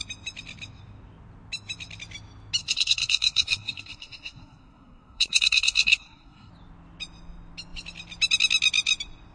Masked Lapwing #1
Two adult Masked Lapwings protecting their chick hidden in the grass. Recorded on a Marantz PMD 661, 25 August 2021, with a Rode NT4.